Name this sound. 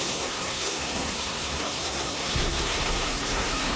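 thunderstorm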